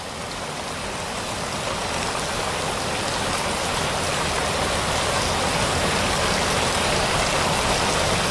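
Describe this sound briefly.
Heavy rain falling steadily, a dense hiss with scattered sharper drop hits.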